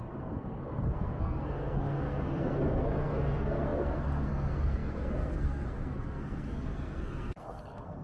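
F-16 fighter jet's engine roaring past in a display flight, swelling to its loudest about three seconds in and then easing off. The sound cuts off suddenly near the end.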